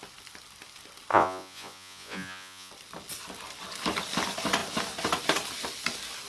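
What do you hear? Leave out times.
Eggs and curry meat sizzling in a frying pan while a metal spoon stirs and scrapes against the pan.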